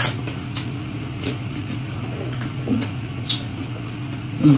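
Eating sounds close to the microphone: a handful of separate wet clicks and mouth smacks, over a steady low hum.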